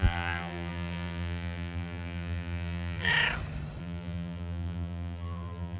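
A cat gives one short meow about two and a half seconds in.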